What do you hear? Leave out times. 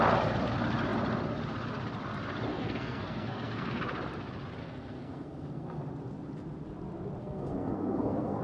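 Large military helicopter flying past.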